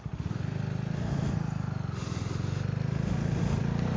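CFMOTO 300SS sport bike's single-cylinder engine running at low revs as the motorcycle rolls off slowly, the engine note starting to pick up near the end.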